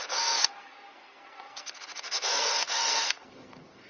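Ryobi cordless drill boring two 1/8-inch pilot holes in a travel trailer's siding: two bursts, each starting with short stuttering pulses as the trigger is eased in, then running at full speed with a steady whine. The first ends about half a second in; the second, longer, runs through the middle.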